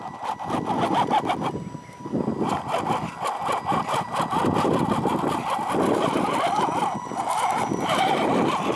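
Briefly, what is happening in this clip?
Axial SCX10 RC rock crawler's small electric motor and geared drivetrain whining as it crawls over rock, with its tyres scrabbling on the stone, amid gusty, uneven noise on the microphone.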